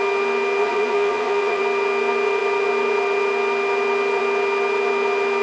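Steady mechanical whine with several held tones over a hiss: the S-64 Skycrane's twin turboshaft engines and gearbox running on the ground.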